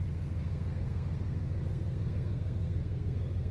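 Dodge Ram 3500's Cummins turbo-diesel idling steadily, an even low rumble.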